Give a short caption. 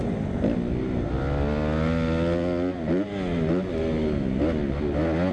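Motocross dirt bike engine heard close up from on board. It revs up and drops back over and over as the bike accelerates, shifts and rolls off around the track.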